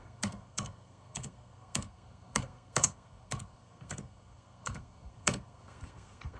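Computer keyboard keys being typed slowly, one at a time, as a word is entered. About ten faint separate key clicks come at roughly two a second, then fade out near the end.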